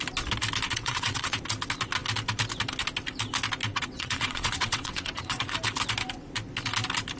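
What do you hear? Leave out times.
Computer keyboard being typed on continuously, a rapid stream of key clicks with a few brief pauses.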